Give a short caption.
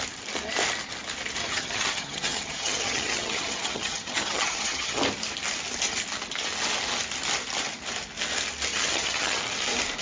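Plastic courier bag crinkling and crumpling as a child's hands pull at it and tear it open, an irregular crackle full of quick sharp rustles.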